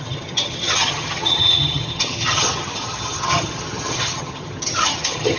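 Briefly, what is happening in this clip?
Chicken pieces frying in oil and masala in a metal kadai, stirred with a spatula that scrapes and knocks against the pan at irregular moments over a steady low sizzle.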